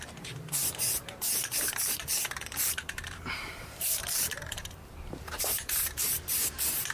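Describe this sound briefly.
Aerosol spray can of primer hissing in many short, quick spurts with brief pauses between runs.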